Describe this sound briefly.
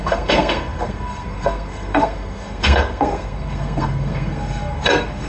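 A spatula scraping and knocking against a nonstick kadhai in irregular strokes as desiccated coconut is stirred while it dry-roasts.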